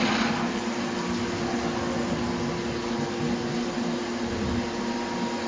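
Flood coolant starts spraying from the nozzles of a CNC mill's coolant ring about a third of half a second in and keeps rushing steadily onto the drill bit, over a steady machine hum.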